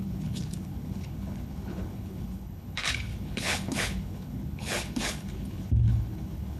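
Plastic trigger spray bottle misting water onto clay: five short sprays, one and then two quick pairs, about half a second to a second apart. About a second after the last spray comes a single low thump.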